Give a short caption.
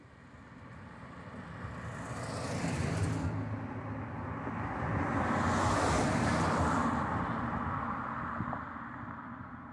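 A line of cars driving past one after another, about five pass-bys, each engine and tyre noise swelling up and fading away. The loudest.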